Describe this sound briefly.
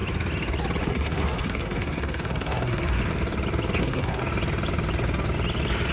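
Steady outdoor ambience: a continuous low rumble with a faint, thin high whine over it and a few faint brief chirps.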